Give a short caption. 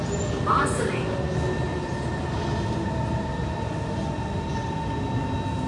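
Inside a Kawasaki C151 metro car: steady running noise, with the traction motor's electric whine slowly falling in pitch as the train slows into a station.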